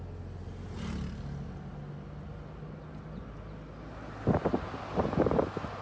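A car driving along a road, heard from inside: a steady low engine and road rumble. About four seconds in comes a cluster of loud, sharp thumps and buffets.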